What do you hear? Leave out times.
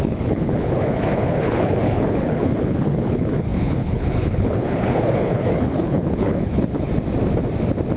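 Air Création Pixel weight-shift microlight trike in flight: a steady rush of wind on the microphone over the drone of its pusher engine and propeller.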